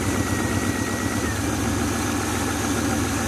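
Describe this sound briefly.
A high-mileage (176,000 miles) 2000 Camaro 5.7-litre LS1 V8 running on a stand, idling.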